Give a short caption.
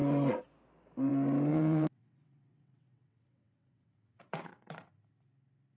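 Two long, low, steady animal calls.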